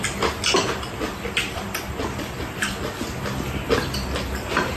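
Wooden spoons and chopsticks clicking against ceramic bowls while eating a rice bowl: scattered light clicks, with a louder knock near the end.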